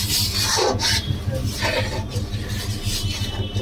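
A spatula scraping and stirring through thick curry gravy in a metal kadai, a few rasping strokes, the loudest in the first second and another about two seconds in.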